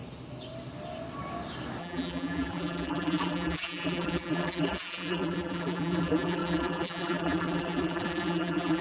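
A range hood fan spinning up to a steady hum, then a gas stove's igniter clicking four times in quick succession as a burner is lit, with one more click a couple of seconds later.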